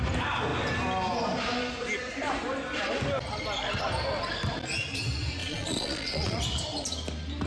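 A basketball bouncing several times on a hardwood gym court during a pickup game, with players' voices calling around it.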